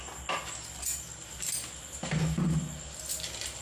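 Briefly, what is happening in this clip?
Scattered light knocks and clinks of kitchen utensils and containers being handled beside a gas stove.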